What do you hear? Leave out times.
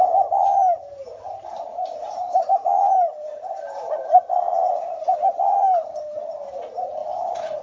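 Two caged spotted doves cooing steadily, phrase after phrase, their coos often overlapping. Keepers class one bird's call as the deep 'thổ' voice and the other's as the clear 'còi' voice.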